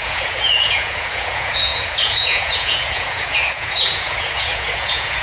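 Several woodland birds singing, a busy chorus of short, quick chirps and twittering phrases, over a steady background hiss.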